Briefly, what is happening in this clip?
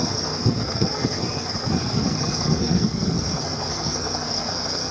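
Romney, Hythe & Dymchurch Railway 15-inch-gauge miniature steam train, hauled by loco No. 2 "Northern Chief", arriving and running over a level crossing.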